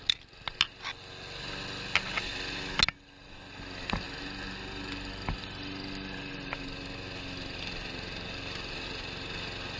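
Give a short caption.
Petrol lawn mower engine running steadily while mowing.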